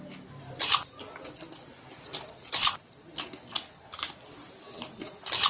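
Close-miked chewing and eating mouth sounds: three loud, crisp double clicks spaced about two seconds apart, with fainter smacks and clicks between them.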